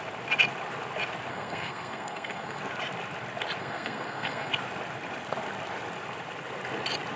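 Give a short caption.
Steady rush of a nearby stream.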